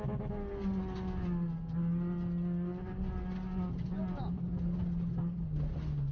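A single race car engine held at high revs, its pitch dipping as the revs drop and then climbing back, twice; a steady, loud engine drone.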